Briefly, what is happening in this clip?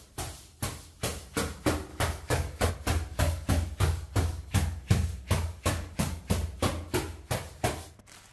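A wooden stick beating a bare spring mattress to knock the dust out.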